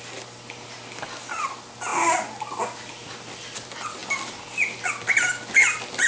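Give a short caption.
Three-week-old Cavalier King Charles Spaniel puppies whimpering in short high squeaks.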